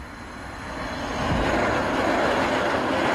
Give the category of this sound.
Soundscapes > Urban